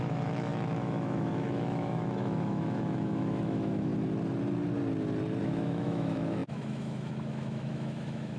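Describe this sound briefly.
Off-road engines of a four-wheeler ATV and side-by-side UTVs running and revving, their pitch rising and falling over a steady low drone.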